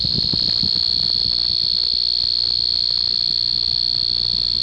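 Piezo beeper fitted to a modified K-II EMF meter sounding one steady, loud, high-pitched tone. The meter is alarming at its top reading, all five LEDs lit, from the strong electromagnetic field of an electric fan.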